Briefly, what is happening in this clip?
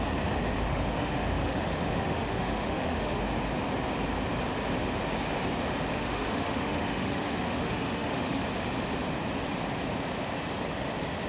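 A train passing close by.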